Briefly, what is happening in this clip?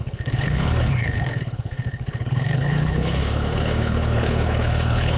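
Vespa scooter's engine running and revving up and down a few times.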